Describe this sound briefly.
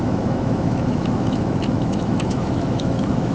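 Steady low rumble of travel across snow-covered sea ice, with scattered light clicks and crackles.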